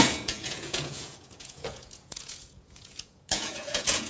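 Metal sheet pans being slid into an oven: a sharp knock just after the start, scattered clinks and scrapes, and another clatter of metal about three and a half seconds in.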